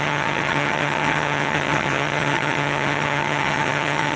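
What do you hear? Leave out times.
Electric hydraulic power pack running steadily, a motor-and-pump hum and whine with several steady tones, while it drives the crane's boom and grab.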